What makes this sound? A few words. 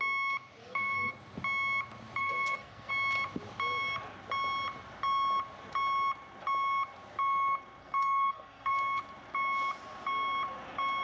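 backup alarm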